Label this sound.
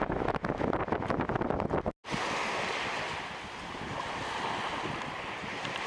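wind and waves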